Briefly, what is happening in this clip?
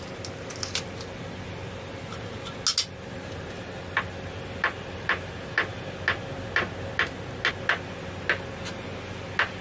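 A kitchen knife working on a tin of Spam.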